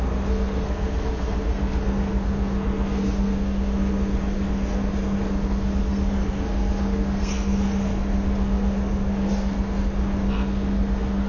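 Ship's engine and machinery droning steadily on deck while the vessel is underway, a constant low hum with no rise or fall.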